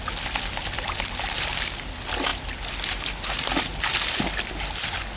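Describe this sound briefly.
A dog wading and pawing in shallow river water, its legs splashing and sloshing, loudest in two spells.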